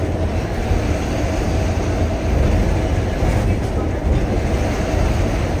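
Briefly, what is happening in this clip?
Steady low rumble of a moving city bus, heard from inside the cabin: the diesel engine running with road and body noise.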